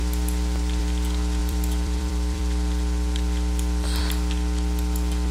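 Steady low electrical mains hum, with a few faint mouse clicks.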